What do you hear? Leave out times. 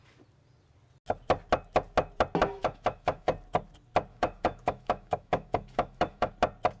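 Knife chopping garlic on a thick round wooden chopping block: a few separate heavy chops.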